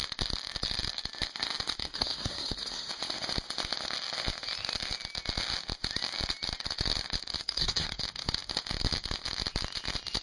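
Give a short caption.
Ground fountain fireworks spraying sparks. They give a steady loud hiss packed with dense crackling that starts at once and keeps going without a break.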